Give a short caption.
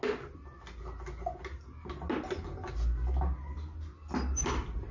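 Plastic bottles and cups handled on a tabletop while liquids are poured: a few sharp knocks and taps as containers are set down or bumped.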